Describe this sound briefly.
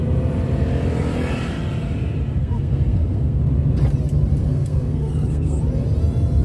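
Inside the cabin of a 2007 Daihatsu Terios TX on the move: the engine running under way with steady road and tyre noise.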